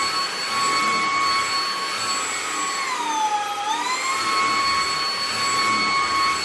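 Greenote GSC50 cordless stick vacuum cleaner running steadily while it is pushed over a deep-pile shag rug: a steady high motor whine over the hiss of suction. About three seconds in, the whine dips briefly in pitch and then rises back.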